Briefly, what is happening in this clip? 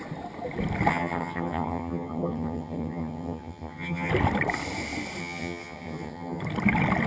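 Scuba regulator breathing heard underwater.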